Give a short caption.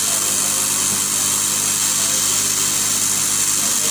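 Hot air rework gun blowing steadily on a circuit board, a constant airy hiss with a low hum underneath, as it heats a shorted part to desolder it.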